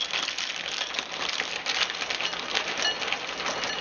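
White chocolate chips pouring from a bag into a ceramic bowl: a dense, continuous patter of small clicks as the chips land on the china and on each other.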